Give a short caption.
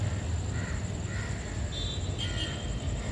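Crows cawing several times in short calls over a steady low rumble of distant traffic.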